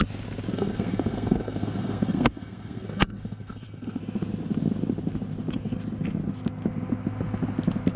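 Snowboard sliding and scraping over chopped-up, lumpy spring snow: a continuous crackling rasp with a few sharp knocks as the board hits bumps. Near the end the scraping eases off as the board slows.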